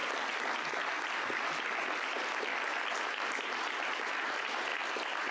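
Applause: many people clapping together, steady and sustained.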